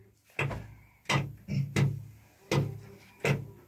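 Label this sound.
knocking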